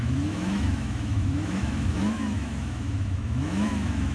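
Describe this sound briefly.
1987 Chevrolet Corvette's 5.7-litre V8 idling steadily.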